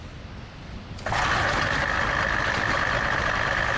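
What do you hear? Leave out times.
Paramotor engine and propeller running in flight, its pitch dipping and rising again a few times.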